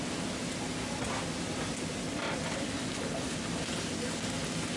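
Sliced yellow squash, onions and celery sizzling in butter in a cast-iron skillet, with two sharp knocks, about a second in and again a second later, as the slices are moved around with a wooden spoon.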